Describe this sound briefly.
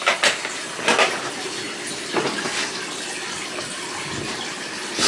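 A few sharp clinks and knocks of kitchenware over a steady hiss.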